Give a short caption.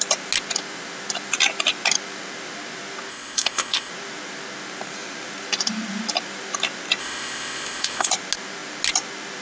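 Irregular sharp clicks of a computer mouse and keyboard, some single and some in quick runs, over a faint steady hum.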